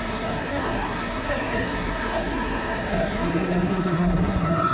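Kioti NS6010 compact tractor's diesel engine running steadily while the front loader hydraulics lift and curl a just-attached grapple. The engine note strengthens about three and a half seconds in as the loader works.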